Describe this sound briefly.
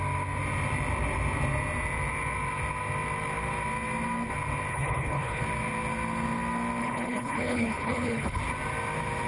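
Race motorcycle engine at full racing load on track.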